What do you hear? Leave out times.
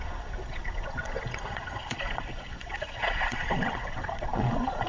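Muffled underwater sound picked up inside a GoPro's waterproof housing: water sloshing and gurgling around the camera as it moves.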